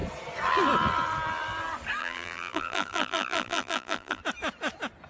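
A person's long, high held cry, then rapid high-pitched laughter, about five short laughs a second, that dies away near the end.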